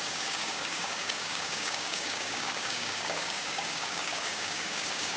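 Thick egg masala gravy bubbling and sizzling steadily as it simmers in a metal kadai, reducing and thickening on the stove.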